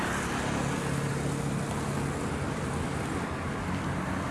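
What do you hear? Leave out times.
Busy highway traffic passing close by: motorcycle and scooter engines, cars and pickup trucks, with steady tyre noise on the road.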